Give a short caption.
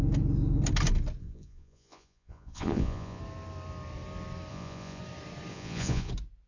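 Inside a car's cabin.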